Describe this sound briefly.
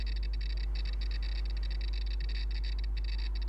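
Radiation meter's audible count indicator clicking so fast that the clicks run together into a near-continuous high-pitched chirring with brief gaps. This is the sign of a high count rate from the thorium-232 in an old thoriated lens. A steady low mains hum runs underneath.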